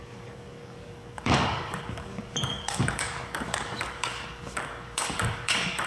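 Table tennis rally: the ball clicking off the rackets and the table in a quick, uneven series of knocks, starting about one and a half seconds in with a loud knock and thud. Brief high squeaks, typical of shoes on the gym floor, come twice.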